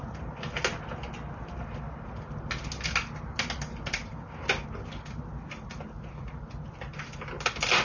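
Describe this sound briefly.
Paper backing sheet of a heat transfer crackling and rustling in a few short bursts as it is peeled slowly off a painted metal tray, with quiet handling noise between the bursts.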